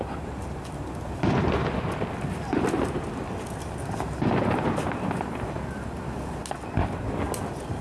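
Aerial firework shells bursting over the river: about four deep booms a second or two apart, each rolling on, with crackling in between.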